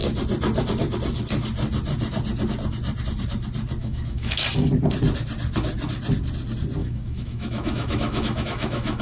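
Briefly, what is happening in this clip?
Pencil shading on paper.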